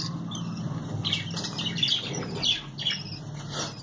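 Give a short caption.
Caged lovebirds chattering: a dense, continuous stream of rapid high-pitched chirps.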